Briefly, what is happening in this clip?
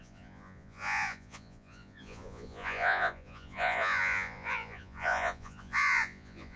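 A flock of house crows cawing.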